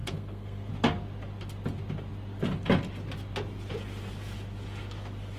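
Irregular clicks and knocks of a motherboard being worked into an upright steel PC case and onto its standoffs, the strongest right at the start and about half a second in.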